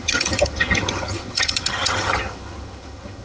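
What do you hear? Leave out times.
Torque wrench's ratchet head tightening the cylinder head bolts of a BMW N54 engine: short bursts of rapid ratchet clicking as the handle swings back, between pauses, with a few sharp single clicks now and then.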